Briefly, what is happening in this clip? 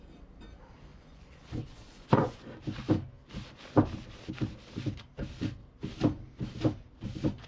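Paper towel wiped in quick strokes over a steel saw-blade axe head, with irregular knocks and scrapes of the axe against a wooden workbench.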